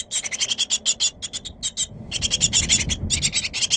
Athens, on Strefi hill, young tits' nest in a lamp post, after a few seconds, a parent bird flew in, touching the microphone.
(Sony PCM D50, Primo EM172)
Athina, Greece, 9 April 2016